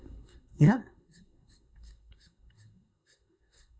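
Faber-Castell Polychromos coloured pencil scratching lightly on paper in a steady run of short flicking strokes, roughly three to four a second. These are light, feathery shading strokes laying down blue.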